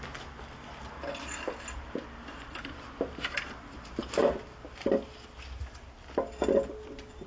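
Scattered light metal knocks and clinks as a cylinder head is set and shifted on an engine block, about half a dozen hits with the loudest a little past halfway.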